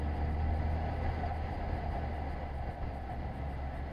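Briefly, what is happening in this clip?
Yamaha FJR1300 sport-touring motorcycle heard from a bike-mounted camera while riding at steady speed: a continuous engine hum mixed with wind and road noise, its pitch rising gently a few times as the bike accelerates.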